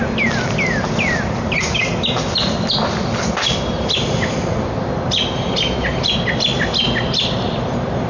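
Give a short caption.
Songbird singing a long run of varied chirping phrases, each note repeated several times before it switches to another, over steady background noise.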